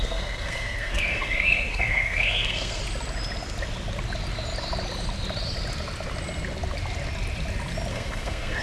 fourth pond, piramida, maribor - now everything is green here
Maribor, Slovenia